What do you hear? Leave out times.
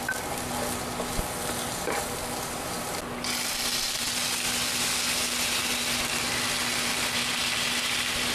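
Pork belly, onion and garlic frying in oil in a nonstick pan.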